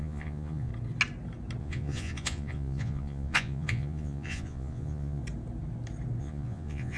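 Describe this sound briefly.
Small hex screws and an Allen key clicking and scraping against the metal plate of a trolling-motor controller as the screws are put back in and turned.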